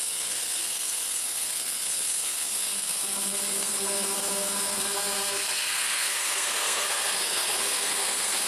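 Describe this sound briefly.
EXAIR Air Wipe ring air knife blowing compressed air in a steady high hiss as a PVC pipe is passed through the ring to wipe it dry.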